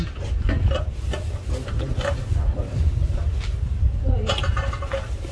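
Scattered clinks and scrapes of a stainless steel pot lid against a pot, with one louder ringing clink about four seconds in, over a low steady rumble.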